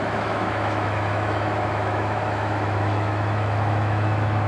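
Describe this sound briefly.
Liebherr R962HD crawler excavator's diesel engine running steadily with a heavy low hum while it works.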